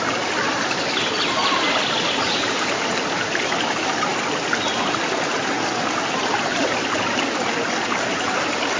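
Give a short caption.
Steady rush of flowing water, with a crowd's voices rising over it now and then.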